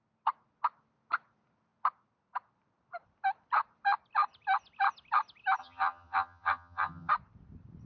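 Wild turkey yelping: a few spaced yelps, then a quicker run of about three yelps a second that stops about seven seconds in. A low rumbling noise rises near the end.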